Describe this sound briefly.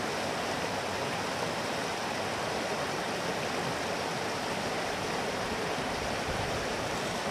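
Steady rush and splash of water pouring over a small weir into a stream.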